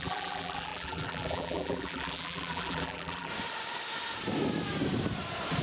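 Skis and a towed pulk sled gliding downhill over snow: a steady hiss with a faint wavering whine above it. Wind buffets the microphone more strongly from about four and a half seconds in.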